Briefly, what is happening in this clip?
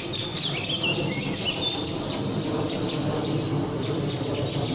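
Forest ambience.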